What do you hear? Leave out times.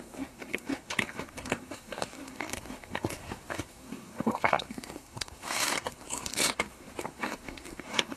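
Close-miked chewing of a mouthful of strawberry cake: a quick, irregular run of small mouth clicks and smacks.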